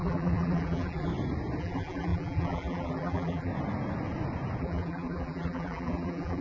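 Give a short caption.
Heavy truck's engine and road noise as it hauls a lowboy trailer along the road.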